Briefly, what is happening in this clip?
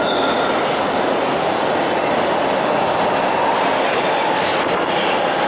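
TTC T1 subway train pulling into the station alongside the platform.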